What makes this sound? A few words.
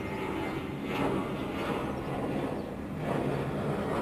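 rumble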